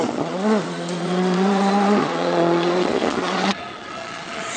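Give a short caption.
Ford Fiesta R5 rally car's turbocharged four-cylinder engine revving hard, its pitch climbing and dropping back through quick gearshifts as it drives past at speed. Several passes follow one after another, with some tyre squeal.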